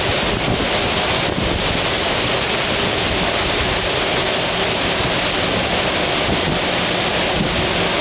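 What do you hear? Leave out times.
Tropical-storm wind blowing hard through palm trees, with rain and wind buffeting the microphone: a steady, loud rushing noise with no letup.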